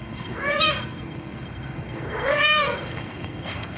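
Sphynx cat meowing twice, the second meow longer and louder than the first; each call rises and then falls in pitch.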